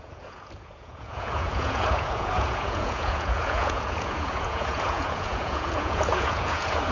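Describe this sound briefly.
Water rushing and splashing down a water-slide flume as a rider slides along it on his back.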